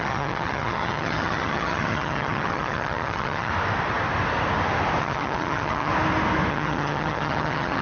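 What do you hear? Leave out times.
Twin-engine business jet's engines running on the ground at taxi power.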